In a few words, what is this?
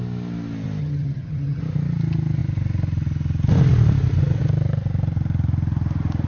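motorcycle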